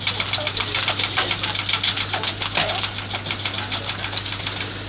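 Pet rats fishing peas out of a glass bowl of water and eating them: a patter of quick small clicks and crunches, densest in the first half.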